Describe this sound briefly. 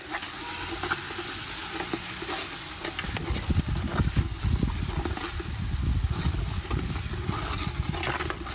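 Tomato paste and onions sizzling as they fry in hot oil in an aluminium pot, with a metal spoon scraping and stirring against the pot.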